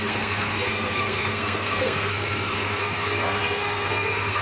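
Electric motor of a woodworking machine running steadily with no cut under way: a constant hum with an even hiss.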